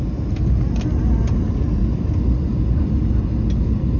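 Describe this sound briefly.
Cabin noise of a jet airliner touching down and rolling out on the runway with its spoilers up.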